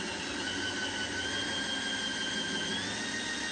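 Black & Decker 20V cordless drill running steadily with a metal hole saw bit pressed on a wood board, a continuous motor whine that steps up slightly in pitch about two and a half seconds in. The drill is set to reverse, so the hole saw spins without cutting.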